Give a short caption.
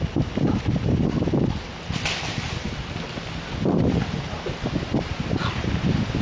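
Wind buffeting the camera microphone in irregular low gusts.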